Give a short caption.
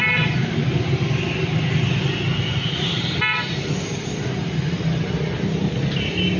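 Street traffic running steadily.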